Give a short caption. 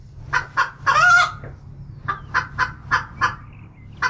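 Chicken clucking.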